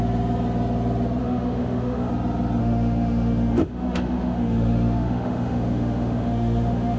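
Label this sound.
excavator engine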